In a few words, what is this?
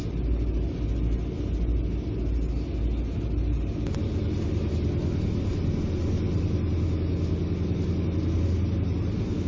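boat engine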